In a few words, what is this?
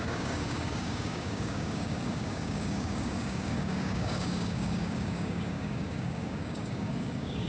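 traffic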